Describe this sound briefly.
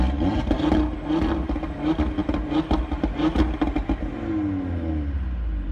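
Several different car engines in turn, revving and accelerating with their pitch rising and falling.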